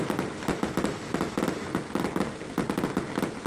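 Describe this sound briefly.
Fireworks display: a rapid, continuous barrage of bangs and crackling from aerial shells and ground fountains.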